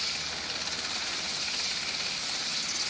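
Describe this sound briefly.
Marine One presidential helicopter running on the ground: a steady, unbroken rotor and turbine noise with a constant high whine.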